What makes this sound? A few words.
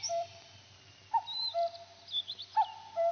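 cuckoo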